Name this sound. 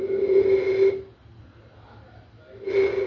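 breathing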